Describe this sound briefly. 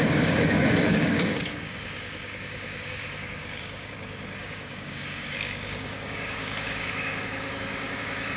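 Versatile 305 tractor's engine pulling a Case IH 8575 big square baler in work: a loud, steady drone of engine and baler machinery.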